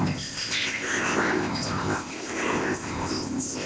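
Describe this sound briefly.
Norfolk Southern double-stack intermodal freight train passing close at speed: loud, continuous rumble and rattle of well cars with irregular wheel clatter on the rails and a steady high hiss of wheel squeal above it.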